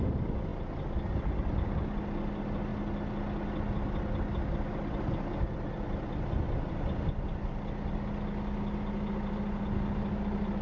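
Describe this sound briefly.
Diesel engine of a Sterling LT9500 dump truck running steadily with a constant low hum while its hydraulic hoist raises the dump body.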